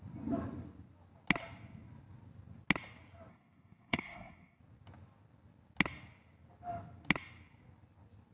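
Computer mouse clicking: five sharp single clicks at irregular intervals of one to two seconds, each with a short fading tail, plus a few fainter ticks.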